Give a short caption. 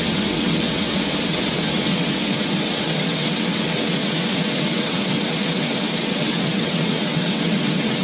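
Hot pan sizzling steadily on the hob: an even, continuous hiss, with a steady low hum beneath it.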